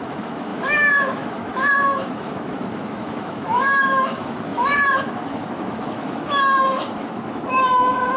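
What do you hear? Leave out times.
A cat meowing again and again.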